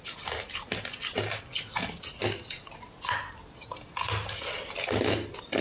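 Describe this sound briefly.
Hard white ice being bitten and crunched close to the microphone.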